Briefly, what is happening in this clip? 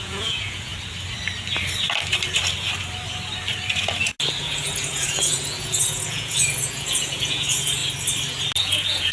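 A few sharp clicks and clinks.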